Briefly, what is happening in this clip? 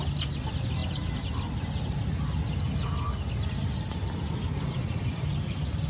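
Dumplings deep-frying in a wok of hot oil, with scattered pops and crackles over a steady low hum.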